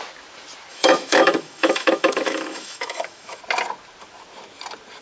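Hands working a loosened oil filter canister free in an engine bay: two sharp knocks about half a second in, then scattered clicks and short scraping rattles.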